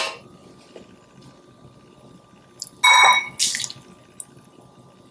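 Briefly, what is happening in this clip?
A handful of separate clinks and knocks of kitchenware, the two loudest ringing briefly like a glass bowl being struck, with a duller knock a little before them.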